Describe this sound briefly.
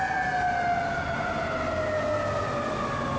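Fire truck's mechanical siren in one long falling wail as it coasts down.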